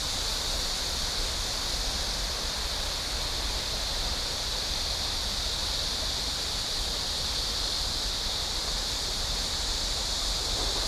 新街溪, Dayuan Dist. - On the river bank
On the river bank, Stream sound, Birds sound, Cicada cry, traffic sound, The plane flew through